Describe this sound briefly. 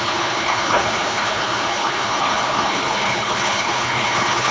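A steady mechanical drone made of several steady tones.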